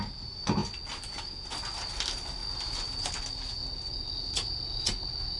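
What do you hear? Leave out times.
Steady high-pitched drone of insects.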